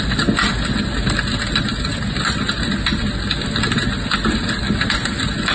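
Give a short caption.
Jellyfish mood lamp's built-in white-noise speaker playing a soft hiss with scattered sharp crackles.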